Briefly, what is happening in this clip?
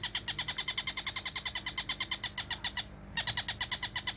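Oriental dollarbird (tengkek buto) calling in a long, fast run of rapidly repeated notes.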